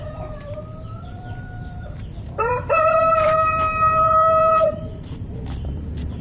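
Roosters crowing: a fainter crow first, then a loud full crow about two and a half seconds in, its last note held for about two seconds. Light clicks and scrapes of a knife shaving corn kernels off the cob.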